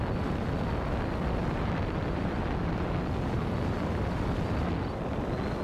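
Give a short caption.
3DR Iris+ quadcopter's electric motors and propellers whining at a steady pitch, picked up by the drone's onboard camera.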